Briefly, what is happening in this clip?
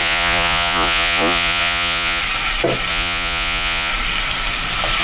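Chicken pieces and fried onions sizzling in hot oil in a metal pot: a steady frying hiss with a few short knocks from stirring.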